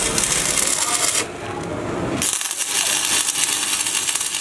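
Stick (arc) welding on a steel truck wheel rim: the electrode's arc crackles and sizzles. The crackle stops for about a second in the middle, then starts again.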